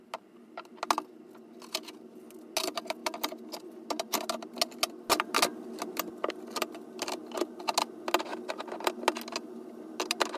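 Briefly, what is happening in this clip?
Metal dumbbell parts clinking and tapping as they are handled, in many sharp, irregular knocks.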